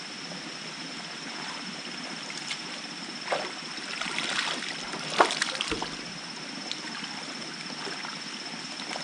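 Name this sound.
chopping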